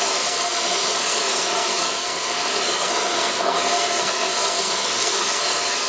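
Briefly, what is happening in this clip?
Spray gun on an air hose hissing steadily as it sprays water-based white-tinted sealer onto maple cabinet panels, with the steady whine of the air supply underneath. The hiss breaks off briefly a few times as the trigger is released between passes.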